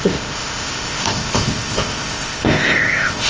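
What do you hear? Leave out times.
A handful of faint, scattered clicks and a light scrape as steel locking forceps work down in the chainsaw's carburetor compartment, reaching for the fuel line.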